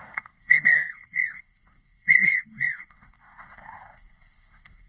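Wigeon whistle calls: two quick series of three high whistled notes, each note rising and then falling.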